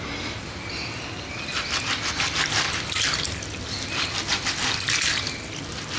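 Hands swishing and rubbing soaked split urad dal in a pot of water to loosen the husks: faint, irregular splashes and squelches, starting about one and a half seconds in.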